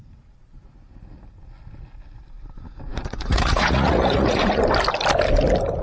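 Water splashing and sloshing close to the microphone, a low rumble at first that turns suddenly loud about three and a half seconds in.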